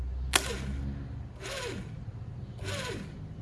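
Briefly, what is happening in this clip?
Classic VW generator run as a motor off a battery, the hot lead held on its D+ terminal.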